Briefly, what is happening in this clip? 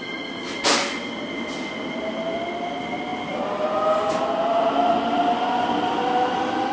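Electric train's traction motors whining, rising in pitch as it picks up speed.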